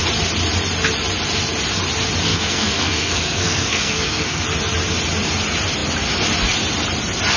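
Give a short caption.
Many fountain jets spraying and splashing back into a shallow basin, a steady rushing hiss of falling water.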